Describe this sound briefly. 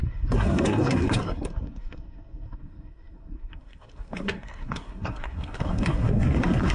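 Mountain bike running down a rough, stony off-road track: tyres crunching over gravel and the bike rattling over bumps, with wind on the microphone.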